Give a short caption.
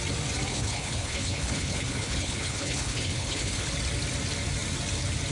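Kitchen sink tap running steadily, water pouring into the basin.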